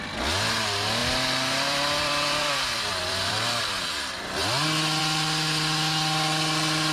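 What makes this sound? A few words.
hedge trimmer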